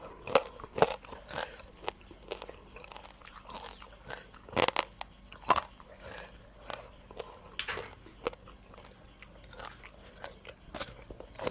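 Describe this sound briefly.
Close-miked crunching and chewing of raw rice-field crabs and papaya salad: irregular sharp crunches of crab shell between the teeth with wetter chewing in between.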